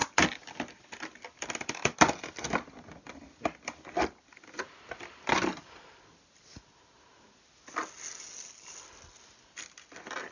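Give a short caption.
Clear plastic packaging crinkling and crackling as it is pulled off a diecast model airliner and out of its plastic tray, with sharp clicks and rustles.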